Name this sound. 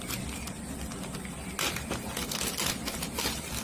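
bubble wrap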